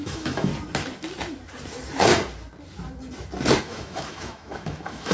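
Cardboard boxes being handled: the inner vacuum-cleaner carton is worked loose inside its outer shipping box, with a few sharp knocks and scrapes, the loudest about two seconds in, and softer rustling of cardboard flaps between them.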